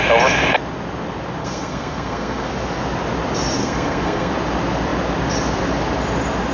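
Diesel locomotives of a slow-moving CSX freight train running, a steady noise that grows gradually louder as the train approaches.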